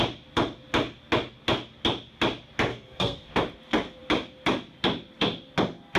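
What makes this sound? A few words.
hammer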